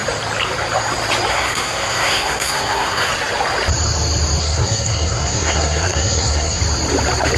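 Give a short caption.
A steady, high-pitched chorus of insects over trickling and sloshing river water, with scattered small splashes and knocks as a person wades through shallow muddy water.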